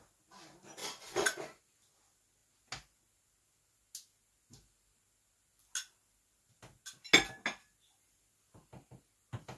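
Kitchen clatter of dishes and utensils: a series of separate clinks and knocks at irregular intervals, the loudest a quick cluster about seven seconds in.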